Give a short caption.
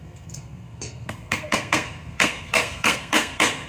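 Hand hammer striking a small wooden stool frame made of rough boards.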